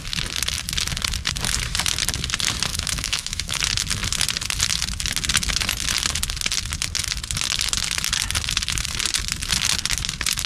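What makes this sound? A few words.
rustling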